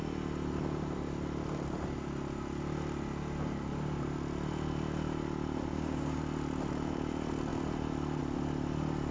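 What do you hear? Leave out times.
ATV engine running steadily at an even pitch while riding, with light clatter from the machine.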